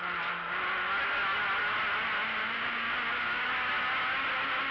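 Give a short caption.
Rally car engine heard from inside the cabin as it drives a stage.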